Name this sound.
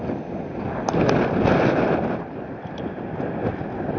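wind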